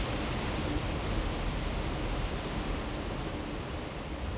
near Kilchiaran Bay on the west coast of Islay is a wonderful blow hole. This recording is an extract from a recording made in a narrow fissure a couple of metres from the main blow hole. I suspended a pair of microphones (omnis based of Primo capsules) fixed to a coat hanger (thanks Chris Watson) into the cavern by about 2 metres recording to an Olympus LS 14.